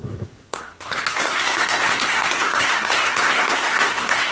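An audience breaks into applause about half a second in, after a single sharp click, and keeps clapping steadily.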